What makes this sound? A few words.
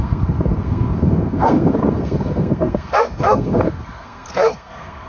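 dog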